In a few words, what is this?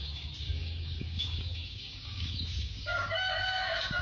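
rooster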